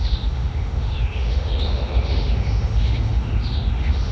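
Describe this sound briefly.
Birds chirping over a low rumble.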